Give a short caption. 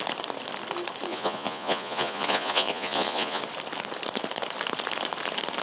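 Rain pattering on a tarp shelter overhead: a steady hiss of rain with many sharp, irregular drop strikes close by.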